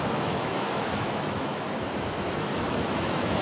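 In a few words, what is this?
ocean waves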